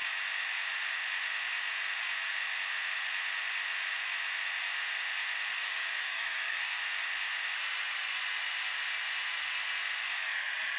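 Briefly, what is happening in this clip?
Steady high-pitched whine of a 1:32 RC crawler's stock electric motor and geartrain, heard close up from a camera mounted on the car.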